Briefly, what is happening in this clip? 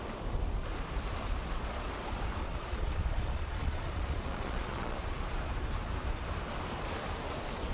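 Waves breaking and washing over a rocky reef shore, a steady rushing surf, with wind buffeting the microphone in low gusty rumbles.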